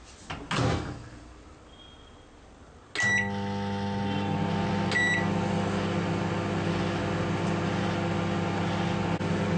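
Microwave oven door shut with a thud about half a second in; a little later a beep as the oven is started and it runs with a steady hum, dry-roasting peanuts, with a second beep shortly after. Near the end the hum stops and the end-of-cycle beep sounds as the timer reaches zero.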